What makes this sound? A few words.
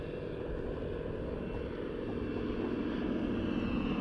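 aircraft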